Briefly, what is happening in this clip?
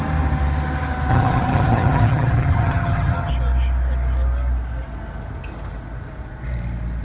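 Fire ladder truck's engine pulling away and accelerating.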